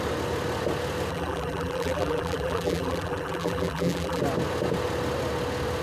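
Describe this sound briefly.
Fireworks going off, with irregular pops and bangs that come in spells over a steady hum.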